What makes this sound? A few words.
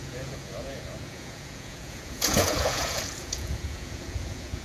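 splash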